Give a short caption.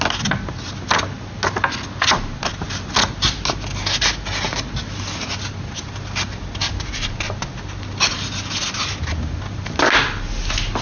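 Paper rustling and crinkling as a paper airplane is folded by hand, with many short, crisp creasing and sliding sounds.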